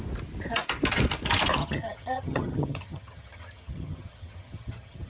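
Wooden boards handled and knocked together: a short cluster of sharp knocks about a second in as a salvaged fence board is set against a wooden stair stringer, over a low rumble of wind on the microphone, with brief murmured voice sounds.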